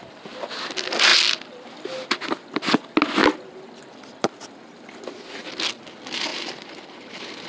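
Irregular close-up handling noise: short rustling bursts and a few sharp clicks, loudest about a second in and again around three seconds in, then fainter rustling.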